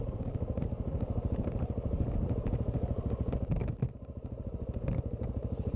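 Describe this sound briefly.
Suzuki DR-Z400S single-cylinder four-stroke engine running under way on a rough dirt track, the revs rising and falling with throttle and gear changes. Scattered clattering knocks run through it.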